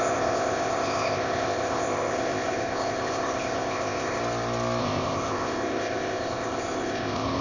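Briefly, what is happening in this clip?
Bench grinder motor running steadily with a hum, its wheel grinding a metal knife guard now and then.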